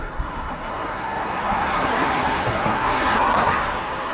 Pancevacki most, Belgrade - Pancevacki most (Pancevo bridge)